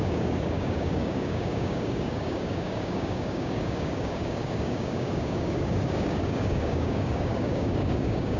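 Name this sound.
ocean waves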